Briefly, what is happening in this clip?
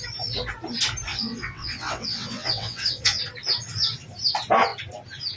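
Chickens calling: a continuous run of short, high, downward-sliding peeps and clucks.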